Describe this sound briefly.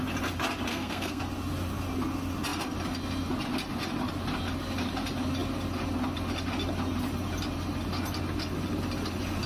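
Diesel engine of a Tata Hitachi crawler excavator running steadily while it digs in wet mud.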